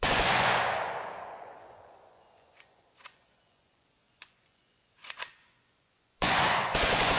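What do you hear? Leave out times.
AKS-74U carbine firing 5.45×39 mm on full auto.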